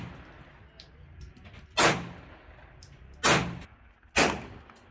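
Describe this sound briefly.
Handgun shots.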